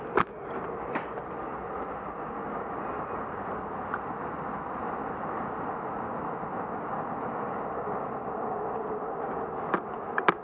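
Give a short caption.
A long escalator running, a steady mechanical rumble with scattered sharp clicks.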